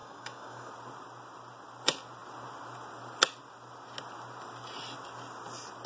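Sharp clicks and ticks of small parts and tools being handled on a workbench while LEDs are wired: two distinct clicks about a second apart, a few fainter ticks, then a louder short noise near the end. A steady low hum runs underneath.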